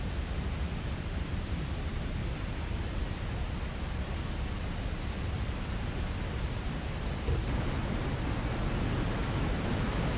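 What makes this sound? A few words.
waterfall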